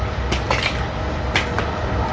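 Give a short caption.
Handling noises around a flight case standing on cardboard: a few scattered light taps and rustles.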